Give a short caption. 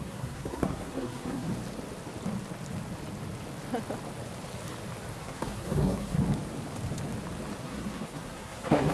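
Steady rain falling on wet pavement.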